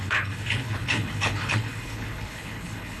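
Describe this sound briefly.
A kitchen knife cutting carrot into thin strips on a wooden cutting board: irregular sharp taps of the blade on the board, with slicing and rubbing between them.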